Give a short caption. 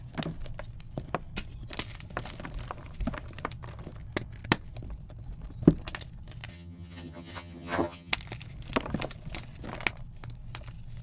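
Blocks of gym chalk crushed and snapped in the hands, crunching and crumbling with many irregular sharp cracks.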